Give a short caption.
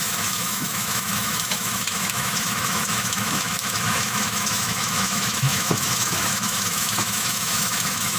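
Vegetables stir-frying in hot oil in a nonstick wok: a steady sizzle, stirred with a silicone spatula, with a few light clicks.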